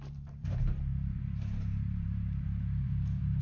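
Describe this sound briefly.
Clanks and knocks of log handling: an aluminium loading ramp set down and a cant hook working a log.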